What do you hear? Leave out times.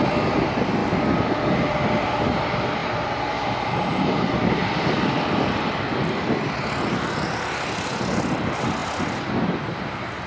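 Jet engines of a McDonnell Douglas MD-11F freighter running steadily while it taxis.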